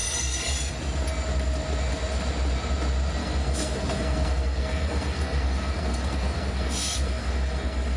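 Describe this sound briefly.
A loaded Norfolk Southern coal train rolling slowly past behind its diesel locomotives: a steady heavy rumble of the hopper cars' wheels on the rail.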